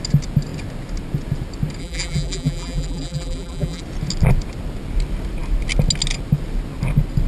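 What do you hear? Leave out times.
Metal via ferrata lanyard carabiners clinking and jangling against each other and the steel safety cable in scattered clicks and knocks as the climber moves, over a steady low rumble.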